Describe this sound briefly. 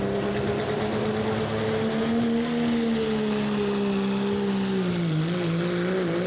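Diesel Dodge Ram pickup pulling a sled at full throttle. Its engine note climbs steadily.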